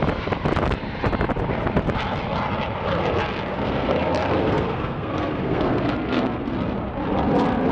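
Military jet flying high overhead: a steady rumble of jet engine noise with crackle. The sound cuts out for a moment just after the start, at an edit in the recording.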